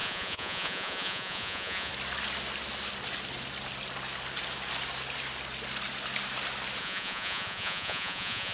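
Sailing catamaran under engine on a flat calm sea: a steady low engine hum with the even hiss of water running past the hulls.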